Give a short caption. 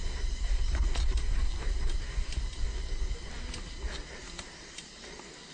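Mountain bike ride on a trail.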